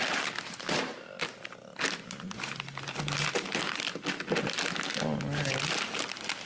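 Plastic parts bag crinkling and rustling as small spare parts are rummaged through. There is one sharp click a little after half a second in.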